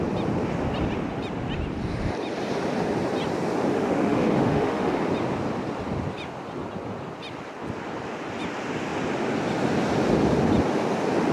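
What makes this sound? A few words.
ocean surf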